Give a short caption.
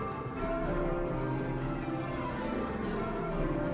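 A ring of twelve full-circle church bells ringing rounds: the same falling run from treble down to the 39 cwt tenor in C repeats over and over at an even pace, heard from the ringing chamber below the bells.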